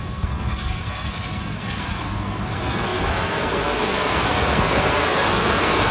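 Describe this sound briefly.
ČS4t electric locomotive and its passenger coaches rolling past at close range.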